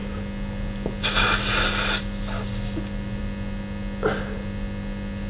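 Steady, low electrical mains hum from the guitar rig, with a brief breathy noise about one and a half seconds in and a faint click near the end.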